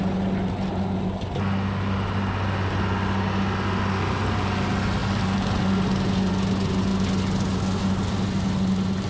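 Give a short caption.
John Deere 7510 tractor's diesel engine running steadily under load while pulling a Woods rotary mower through weeds, first heard as a drone from inside the cab.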